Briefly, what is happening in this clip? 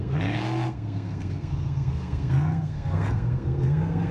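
Off-road race truck engines revving hard and easing off again and again as the trucks drive around a dirt track.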